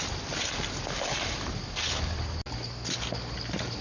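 Footsteps through dry leaf litter and undergrowth, an irregular walking-pace rustle, broken once briefly about two and a half seconds in.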